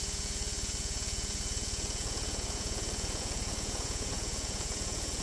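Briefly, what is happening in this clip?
Mosquito ultralight helicopter in flight: its engine and rotor run steadily under a deep low rumble.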